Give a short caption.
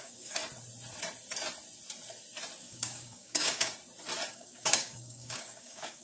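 A cooking utensil stirring chopped vegetables and sausage in a frying pan.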